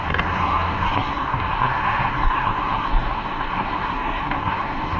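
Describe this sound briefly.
Motorcycle on the move: steady engine and road-and-wind noise.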